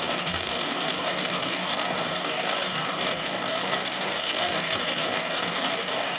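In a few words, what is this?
race car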